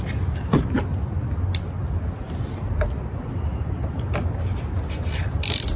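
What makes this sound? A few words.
socket ratchet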